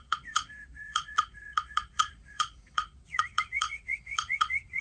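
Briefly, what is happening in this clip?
Hollow, wood-block-like clicks at an uneven pace over a fast run of faint short chirps.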